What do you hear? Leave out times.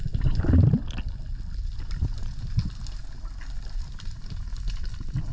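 Water sloshing and bubbling against the camera, with many sharp crackling clicks throughout.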